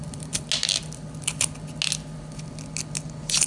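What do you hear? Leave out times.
Shell of a hard-boiled egg crackling and snapping in small irregular clicks as fingers peel it away from the egg, over a faint steady low hum.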